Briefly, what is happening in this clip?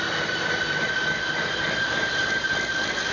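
Cummins QSM11 inline-six turbo diesel running on a workshop test stand, a steady diesel note with a high whine that rises slowly in pitch.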